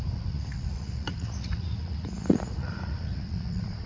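Golf club clipping the ball on a short chip shot: a single sharp click about a second in, with a duller thump about a second later. Under it, a steady high chirring of insects and a low wind rumble.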